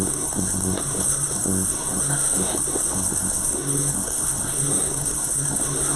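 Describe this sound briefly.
Steady electrical hum with a high hiss underneath, with a few faint clicks and rustles as ribbon and deco mesh on a wreath are handled.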